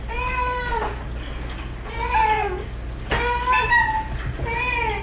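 House cats meowing for food, about five separate meows each under a second long.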